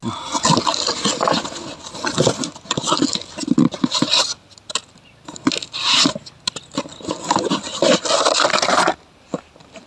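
Cardboard parcel being torn open by hand: packing tape tearing and cardboard flaps scraping and crinkling, in irregular bursts with short pauses between them.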